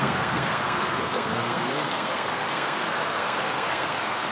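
Heavy rain pouring down steadily onto puddled ground, an even, continuous hiss.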